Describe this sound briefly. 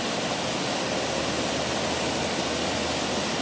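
Water pouring in a curtain over the rim of the Oval Fountain's raised stone basin into the pool below: a steady, loud rush.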